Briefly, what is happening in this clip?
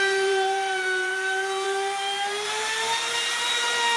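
Makita compact trim router running and cutting into a pine board, its steady high whine dipping in pitch and recovering again and again as the bit takes and releases load.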